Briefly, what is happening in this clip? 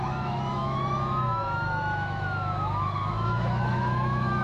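Several fire truck sirens wailing at once, their rising and falling pitches overlapping, over the low drone of the trucks' engines.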